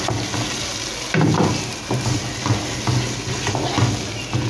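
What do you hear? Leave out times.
Wooden spoon stirring cauliflower florets and potato chunks through sizzling masala in a wok, scraping and knocking against the pan over the steady sizzle of the oil.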